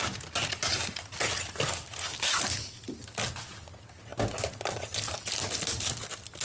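Baseball card packs being torn open and their plastic wrappers crinkled, in irregular short rips and rustles.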